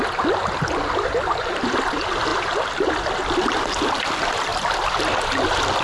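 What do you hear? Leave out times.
Shallow riffle of a small creek babbling steadily, with many small gurgles through it.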